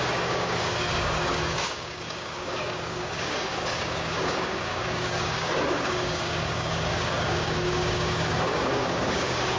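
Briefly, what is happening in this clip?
Liebherr R964 demolition excavator's diesel engine running steadily under load, with repeated crashes and crunching of concrete and masonry as the long-reach stick breaks into the building.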